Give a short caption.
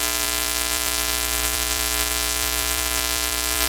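Steady electrical hum-buzz with a hiss of TV static over it, the sound of a broken, glitching screen.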